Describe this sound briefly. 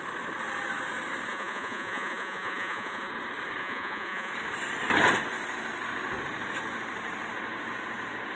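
Automated side-loader garbage truck running steadily while its arm grabs and lifts wheeled trash carts into the hopper.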